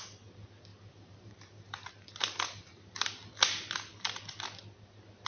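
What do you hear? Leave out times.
A plastic 3x3 puzzle cube being turned by hand, its layers clicking and clattering in irregular flurries of quick turns with short pauses between.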